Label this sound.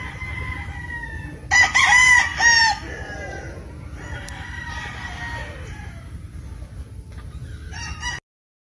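rooster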